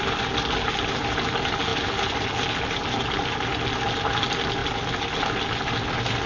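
Pot of lamb curry simmering on an induction hob: a steady bubbling with a faint steady hum underneath.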